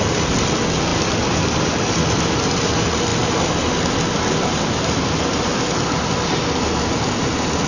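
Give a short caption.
Steady mechanical din of a running core-filling snack extrusion line, with its twin-screw extruder and roller machine working, and a faint steady whine running through it.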